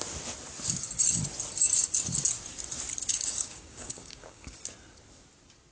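Rustling and light jingling handling noise close to the phone's microphone, loudest about one and a half seconds in, then fading away and cutting to dead silence near the end.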